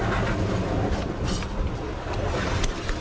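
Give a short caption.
Railway freight wagons rolling past at close range: a steady rumble of steel wheels on the rails, broken by irregular sharp clacks and knocks.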